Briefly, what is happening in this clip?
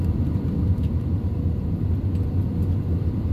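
Steady cabin noise of an Airbus A321 on its landing approach, heard inside the cabin from a seat over the wing: a loud engine and airflow rumble with a faint steady whine.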